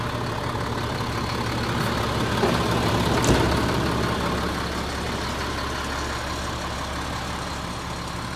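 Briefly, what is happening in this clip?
The 2004 Ford F650 dump truck's engine idling steadily, its level swelling and easing a few times.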